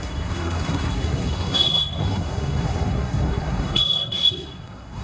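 Busy city street traffic: a steady rumble of engines with two short, high-pitched horn toots about two seconds apart.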